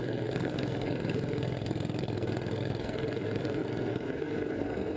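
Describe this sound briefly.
Engine of a vintage 1970 Hustler 6x6 ATV running steadily under way.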